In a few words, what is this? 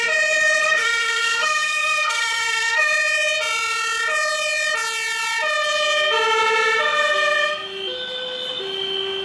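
fire engine siren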